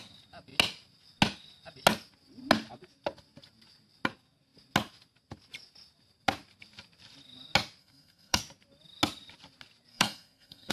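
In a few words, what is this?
knife chopping wood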